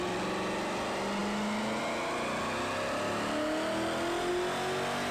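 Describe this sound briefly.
BMW E39 M5's S62 V8 with a header-back exhaust, run on a chassis dyno.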